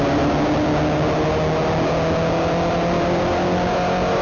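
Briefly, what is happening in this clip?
Spec Racer Ford's four-cylinder engine at full racing pace, heard from the car's own cockpit.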